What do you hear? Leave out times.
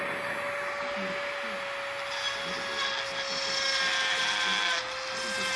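Dremel rotary tool running at one steady high whine.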